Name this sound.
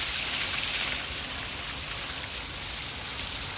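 waterfall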